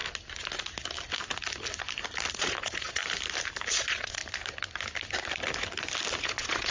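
Gold foil wrapper of a chocolate pack being crinkled and torn open by hand: a dense run of crackling that stops shortly before the end.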